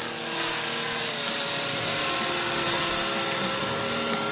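Radio-controlled model helicopter flying close by, its rotor and motor giving a steady whine made of several held tones, the highest one shrill and strong.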